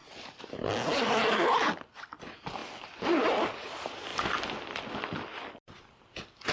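A backpack's zipper being pulled open in three rasping stretches, with the rustle of the pack's fabric and the gear inside being moved.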